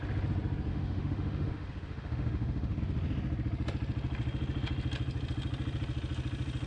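Dirt bike engine running at low trail speed, heard from the rider's helmet: it eases off briefly about one and a half seconds in, then pulls on steadily with a fast, even beat. A few sharp knocks come near the middle as the bike goes over the trail.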